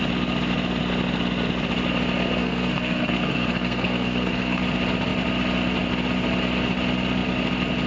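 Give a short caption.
Microlight trike's engine running steadily while it taxis and rolls along a runway.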